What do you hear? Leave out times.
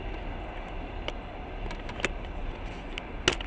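Passenger train running, heard from inside the carriage: a steady noise of wheels on the rails, with scattered sharp clicks and knocks at irregular intervals.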